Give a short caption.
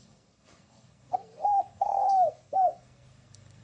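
Spotted dove cooing over and over.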